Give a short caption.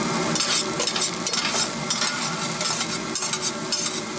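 A large batch of pork fried rice sizzling in a wok while a spatula stirs and tosses it, with frequent irregular scrapes and clinks against the pan.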